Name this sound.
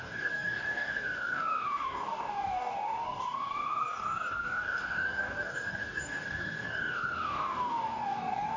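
siren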